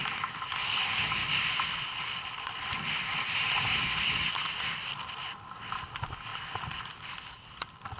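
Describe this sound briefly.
Skis sliding and scraping over snow.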